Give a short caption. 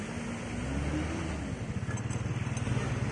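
Motorcycle engine running steadily while riding, under an even rush of wind and road noise.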